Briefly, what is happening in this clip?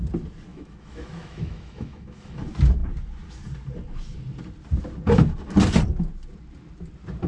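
Irregular knocks, bumps and rubbing from handling and fitting a refrigeration unit in a cramped boat icebox and cockpit locker.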